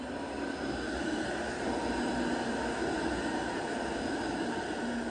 Sound effects > Vehicles
tram rain 02
motor, rain, tram